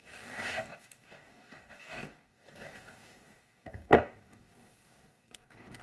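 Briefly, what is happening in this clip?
Hardwood table legs and rails being dry-fitted, tenons rubbing and scraping into their mortises, with small clicks and a few sharp wooden knocks.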